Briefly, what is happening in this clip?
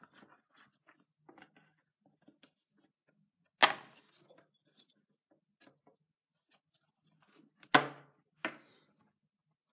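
Board game pieces and cardboard board being handled on a table.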